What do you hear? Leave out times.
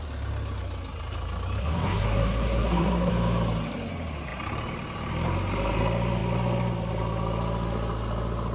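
JCB 3DX backhoe loader's diesel engine working under hydraulic load while digging and loading mud, revving up and down.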